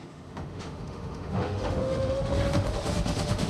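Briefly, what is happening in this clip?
Trolleybus pulling away under power: the electric traction motor's whine rises steadily in pitch as it gathers speed.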